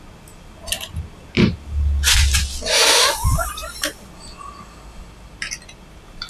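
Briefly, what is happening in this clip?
Small clicks, taps and scrapes of hands handling a smartphone's display frame and flex cable with a plastic spudger.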